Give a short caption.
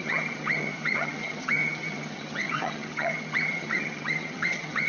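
Andalusian podenco hound yelping repeatedly from thick brush while hunting a rabbit.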